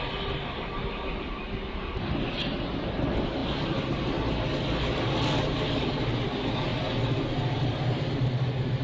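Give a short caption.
Diesel freight train passing with rumbling wheel and rail noise.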